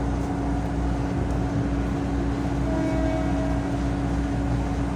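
Passenger train moving slowly, heard from inside the cabin: a steady low rumble with a constant hum, and a faint higher tone briefly a little after halfway.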